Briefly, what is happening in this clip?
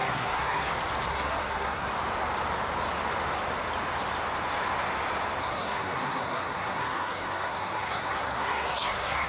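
V/Line VLocity diesel multiple unit rumbling low as it moves away.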